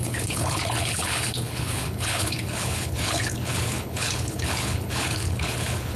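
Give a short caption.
Soap-soaked kitchen sponges squeezed and wrung by gloved hands in a stainless steel sink of sudsy water: wet squelching, with water splashing and dripping back into the sink in irregular bursts. A steady low hum runs underneath.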